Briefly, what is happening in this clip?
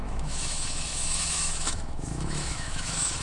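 FMS FCX24 micro RC rock crawler's small electric motor and geared drivetrain whining as it works at a steep rock section. The whine comes in bursts, broken by three short pauses where the throttle eases off; the truck is straining at a line it can't clear.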